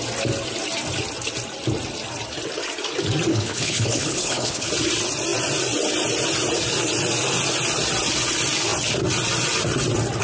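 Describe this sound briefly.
Water pouring and splashing onto the plastic pulsator inside a Samsung top-loading washing machine tub as it is rinsed clean.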